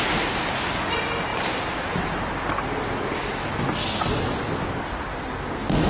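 Bodies being thrown and landing on tatami mats with dull thuds, amid shuffling on the mats; the loudest, heaviest thud comes about five and a half seconds in.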